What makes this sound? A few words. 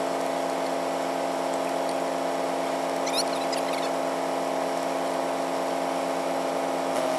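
machine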